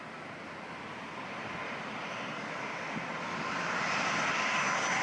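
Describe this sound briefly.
Twin-engine jet airliner on low final approach passing overhead.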